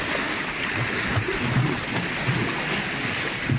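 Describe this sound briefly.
Sea waves washing and splashing against shoreline rocks, with wind buffeting the microphone in uneven gusts throughout.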